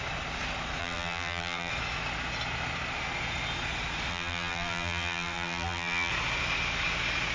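Heavy-haulage truck's diesel engine running steadily with a low rumble, and a thin high whine joining in about five seconds in.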